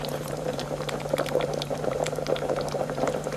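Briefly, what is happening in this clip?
Curry sauce with crab and dumplings simmering in a pot: a steady bubbling with many small pops, and a low steady hum underneath.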